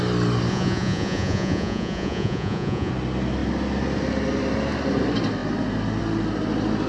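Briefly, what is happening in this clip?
Diesel engine of a backhoe loader running and moving over a graded roadbed, its note rising and falling, with traffic passing.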